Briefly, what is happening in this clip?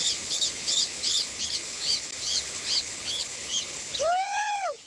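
Rushing water from a small waterfall and stream, steady throughout.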